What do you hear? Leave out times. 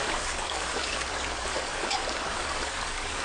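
Wet squelching and sloshing of chicken pieces being stirred through thick batter in a steel bowl, with many small clicks.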